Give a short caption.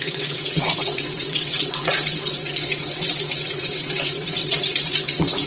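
A stone pestle grinding wet chili paste in a stone mortar: a continuous gritty, wet crushing and scraping, full of small clicks, over a steady low hum.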